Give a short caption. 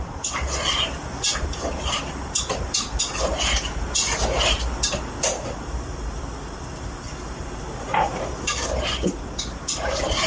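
A utensil stirring chicken and mushrooms in broth in a saucepan, scraping and clinking against the pot in quick, irregular strokes.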